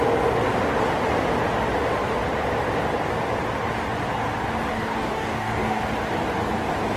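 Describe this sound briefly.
Toei 10-300 series subway train running through a tunnel, heard from inside the passenger car.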